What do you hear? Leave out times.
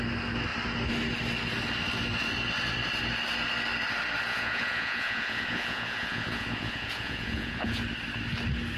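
Outdoor ambience: a steady high-pitched drone.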